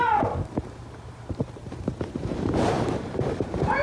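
A cat's meow falling in pitch and ending about half a second in, then scattered light clicks and taps, a brief rustle near three seconds, and the start of another meow at the very end.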